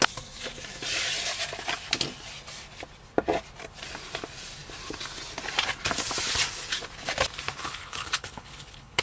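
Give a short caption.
A sheet of carbon-fibre-pattern vinyl wrap film rustling and crackling as it is handled, with scattered taps and clicks.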